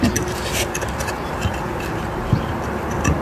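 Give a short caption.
Handling noise from the plastic and copper parts of a plating rig being turned and fitted together by hand: scattered small clicks and taps.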